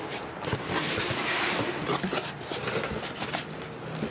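Cardboard box flaps being handled and pulled open: papery scraping and rustling with small knocks and clicks, loudest in the middle.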